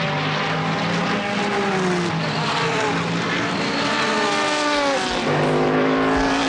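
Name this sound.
race car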